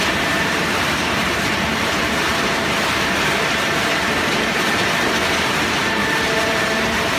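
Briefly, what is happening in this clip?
Fully automatic horizontal hydraulic cardboard baler running: a steady machine hum with several held tones.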